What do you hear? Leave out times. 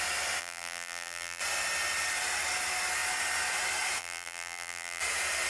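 Electric heat gun blowing steadily, its fan motor giving a faint high whine, heating the wet acrylic pour paint on the canvas.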